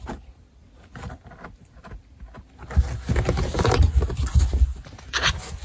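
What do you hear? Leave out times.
A cat scratching and rubbing against a corrugated cardboard scratcher, its frayed cardboard rustling and tearing in irregular bursts.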